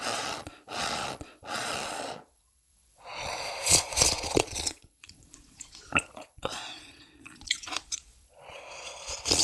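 Close-miked eating of spicy kalguksu noodle soup: three quick slurps of noodles, then a longer slurp followed by wet chewing with sharp mouth clicks. Near the end comes a long slurp of broth straight from the tilted bowl.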